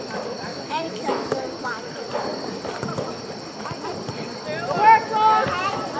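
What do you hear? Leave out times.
Girls' voices shouting and calling across a soccer field during play.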